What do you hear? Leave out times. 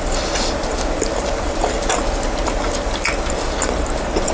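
Close-miked eating: a person chewing and biting mouthfuls of beef sausage and Chapaghetti black bean noodles, with small clicks of a fork against the plate.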